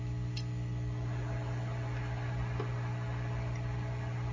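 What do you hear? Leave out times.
Hot air rework gun blowing at a low air setting onto a BGA chip to melt its solder for removal.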